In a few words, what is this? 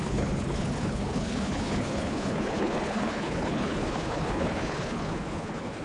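helicopter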